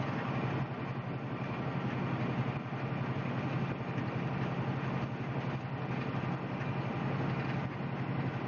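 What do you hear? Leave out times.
Steady in-cab noise of a Peterbilt semi truck cruising at highway speed: a constant low engine drone over the wash of tyres on wet pavement.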